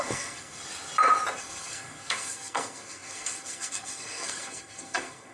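A brush spreads oil over a hot non-stick dosa tawa with a faint rubbing sound, broken by a few light clinks of utensils against metal. The sharpest clink, with a short ring, comes about a second in; others follow near two and three seconds and near the end.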